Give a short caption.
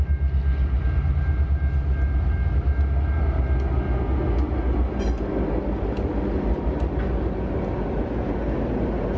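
TasRail diesel locomotives 2054 and 2051 passing close by with a deep engine drone.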